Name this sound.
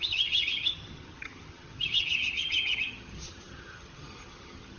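cockatiel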